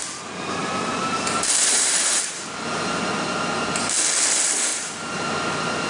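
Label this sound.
MIG welder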